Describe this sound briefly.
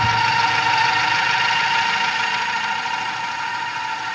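Coaxial twin rotors of the Earth Copter, a flying twin of the Ingenuity Mars helicopter, humming steadily in flight as it descends to land.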